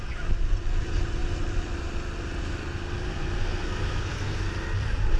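Go-kart engine running steadily at speed, heard from the driver's seat, with heavy wind buffeting on the microphone.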